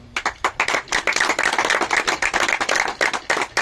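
Applause: a group of people clapping, starting suddenly about a third of a second in and continuing as a dense stream of claps.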